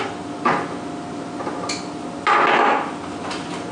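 Knocks and rustles of florist's tools and a spool of wire being handled on a wooden table, with the loudest clatter about two and a half seconds in.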